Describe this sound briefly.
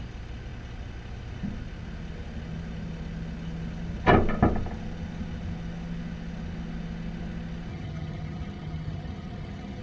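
Engine idling steadily.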